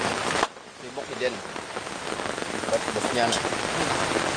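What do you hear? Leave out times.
Steady hiss of water, rain or a stream, with faint voices in the background.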